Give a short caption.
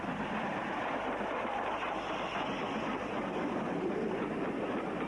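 Diesel train running along the line.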